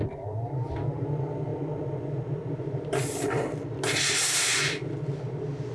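Steam iron pressing a fold in fabric: a short hiss of steam about two and a half seconds in, then a louder, longer hiss about a second later. Under it is a steady low motor hum that starts just after the beginning.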